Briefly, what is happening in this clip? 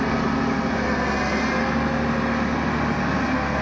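Claas Lexion 660 combine harvester's diesel engine and machinery running steadily as it drives across the field, an even, continuous sound with no breaks.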